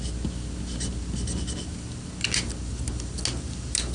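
A few short scratching strokes of drawing on a surface, three brief ones in the second half, over a steady low hum.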